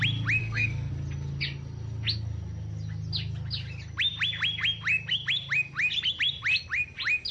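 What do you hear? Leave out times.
Cucak mini songbirds singing.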